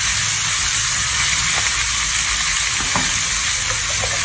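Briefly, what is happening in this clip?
Minced garlic sizzling in hot oil in a frying pan.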